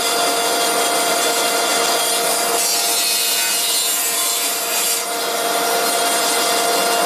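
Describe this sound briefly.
Table saw running with a steady whine, cutting slots across the mitred corners of a wooden box pushed through on a crosscut sled.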